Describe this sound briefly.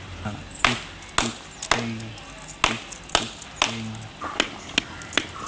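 A long series of sharp clicks in rhythm.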